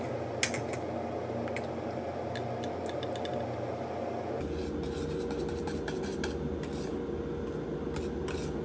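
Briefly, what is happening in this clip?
Wire whisk beating thin cheesecake batter in a stainless steel bowl, its wires clicking and scraping against the metal.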